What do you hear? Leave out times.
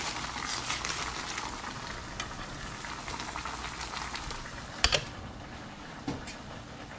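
Pot of vegetable broth simmering on the stove: a steady bubbling, crackling sizzle that eases off slowly.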